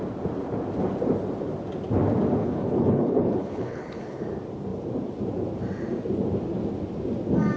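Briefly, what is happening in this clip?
A long roll of thunder over rain.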